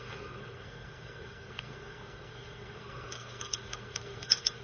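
A quick run of small, sharp clicks starting a little past three seconds in, lasting about a second and a half and loudest near the end, from hands handling small fly-tying tools at the vise, over a faint steady hum.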